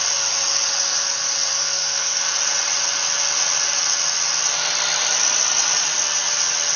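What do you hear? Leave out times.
Power tool running steadily under load against steel, cutting out an old rivet that joins the cross member to the car's frame.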